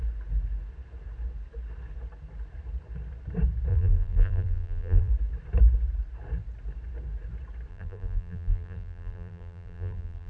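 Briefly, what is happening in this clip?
Musto Skiff dinghy hull rushing through choppy water under sail upwind, with spray and slaps against the hull. Wind buffets the boat-mounted microphone in uneven surges.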